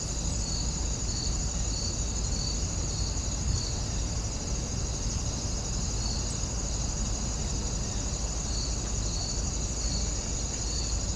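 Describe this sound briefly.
Insects chirring at a high pitch.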